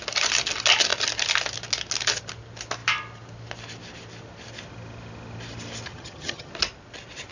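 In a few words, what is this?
card pack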